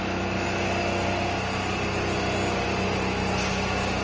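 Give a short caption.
Industrial frying-line machinery running: conveyor drives and electric motors give a steady hum of several held tones, with a few faint clicks.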